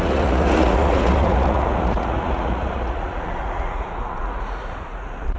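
A motor vehicle passing along the street: a broad rumbling rush that swells about half a second in and fades away over the next few seconds. A brief bump sounds near the end.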